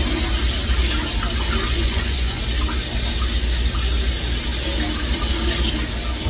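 Kitchen tap running into a sink, a steady rush of water, shut off at the very end.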